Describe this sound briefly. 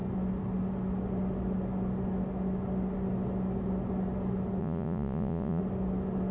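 Steady cabin drone of a CRJ-200 regional jet holding still on the ground with its rear-mounted turbofan engines idling: an even low rumble under a strong constant hum.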